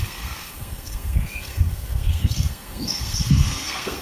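Irregular low rumbling pulses, strongest about two and three and a half seconds in, with small birds chirping now and then in the background.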